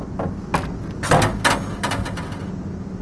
Sound effects > Objects / House appliances
Book drop at library 8312025
Dropping book off in metal book drop. I recorded this on zoom h1 essential.